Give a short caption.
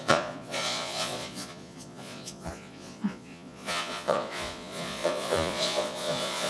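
Small plastic drawer unit being knocked and pushed about by a dog's nose and paws on a concrete floor: several sharp plastic clacks early.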